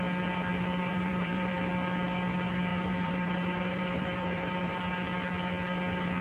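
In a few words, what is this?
mains hum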